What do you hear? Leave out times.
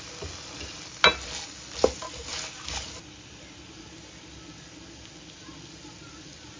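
Julienned jicama sizzling as it stir-fries in oil in a wok.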